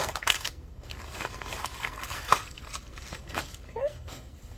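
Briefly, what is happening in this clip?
Clear plastic zip-lock bag of nail rhinestones crinkling as it is handled.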